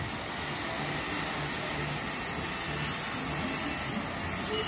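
Compressed-air spray gun hissing steadily as it sprays polish onto wooden furniture.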